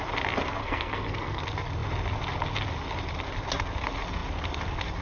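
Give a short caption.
Mountain bike rolling along a leaf-strewn trail: a steady low rumble of tyres and wind on the microphone.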